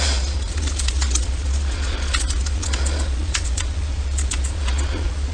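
Computer keyboard keys clicking faintly and irregularly as a command is typed, over a steady low hum.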